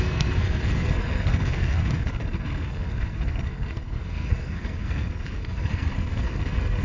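Strong wind buffeting the microphone as a steady low rumble, with surf breaking on the jetty rocks.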